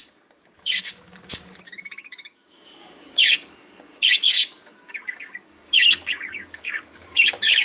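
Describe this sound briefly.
Several budgerigars chattering, with short squawks and chirps in quick, irregular bursts.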